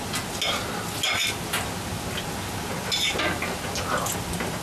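A fork clinking and scraping on a ceramic plate while eating, a few short, irregular taps with quiet in between.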